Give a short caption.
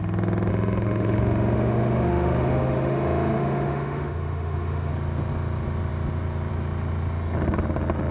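Mercedes-Benz SLS AMG's naturally aspirated 6.2-litre V8 heard through the exhaust at the rear bumper.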